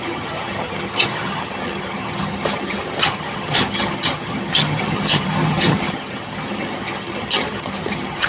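Close-miked eating sounds of fried chicken: sharp, irregular clicks and smacks from chewing and from fingers pulling the chicken apart, coming thickest in the middle.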